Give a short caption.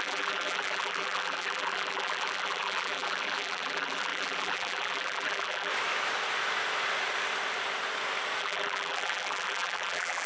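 Model train running: an electric model locomotive pulling a string of tank wagons, a steady motor hum with wheels rattling over the track.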